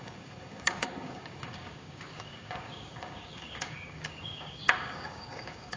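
Scattered sharp taps and clicks of a stick held in a cockatoo's beak knocking against wire mesh and a wooden ledge. There is a quick pair at the start, another pair under a second in, and the loudest single tap near five seconds in.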